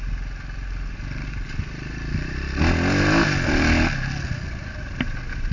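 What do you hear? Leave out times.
An enduro dirt bike's engine heard from on the bike, running along a rough trail with several brief swells of throttle, with clattering and scraping from the bike over the ground.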